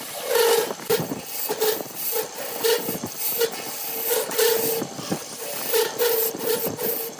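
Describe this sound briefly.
Turning tool cutting a spinning wooden cup on a wood lathe.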